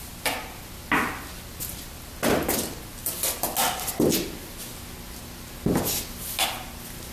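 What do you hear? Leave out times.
Steel brick trowel scooping mortar from a wheelbarrow and slapping and scraping it down onto a concrete floor to lay a base: a dozen or so sharp knocks and scrapes, spaced unevenly.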